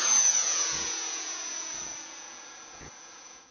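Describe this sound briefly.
Large RC model jet's engine: a rising high whine as it throttles up.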